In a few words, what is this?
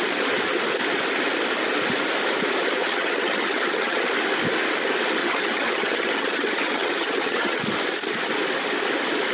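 rain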